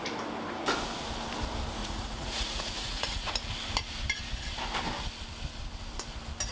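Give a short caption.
Wok stir-frying of liver and garlic chives: metal utensils knock and scrape against the wok over a steady sizzle.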